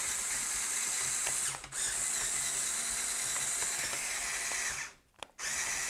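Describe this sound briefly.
Small electric motor and plastic gearing of a brick-built RC tank's turret drive whirring as the turret is swung round, starting and stopping in spurts.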